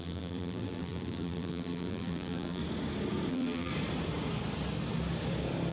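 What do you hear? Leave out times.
Road traffic going by.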